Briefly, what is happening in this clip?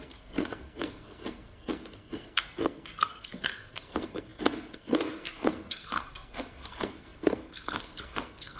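Biting and chewing of a crunchy purple food.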